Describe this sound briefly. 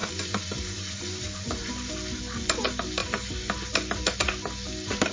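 Olive oil, white wine and chopped aromatics sizzling in a frying pan while a wooden spoon stirs them.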